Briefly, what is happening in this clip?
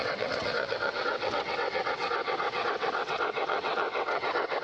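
O gauge model steam locomotive and its string of reefer cars rolling past on three-rail track: a steady clatter of metal wheels running over the rails and switches.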